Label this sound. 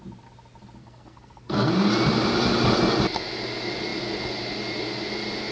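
blender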